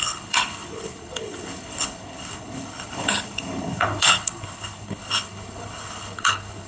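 Metal spoon stirring chopped raw vegetables and spices in a plastic bowl: soft scraping and rustling, with a few sharp clicks of the spoon against the bowl, the loudest about four seconds in.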